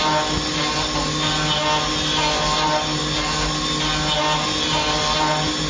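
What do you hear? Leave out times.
Fadal VMC 2216 vertical machining center milling an aluminium block with a ball-nose end mill: steady cutting noise over a constant pitched spindle tone.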